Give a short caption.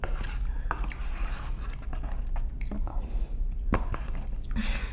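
Close-miked chewing and wet mouth sounds of someone eating spoonfuls of soup-soaked rice, with many small clicks and smacks.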